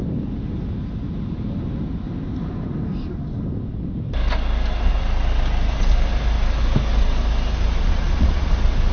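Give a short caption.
A car driving, heard from inside: steady engine and tyre rumble.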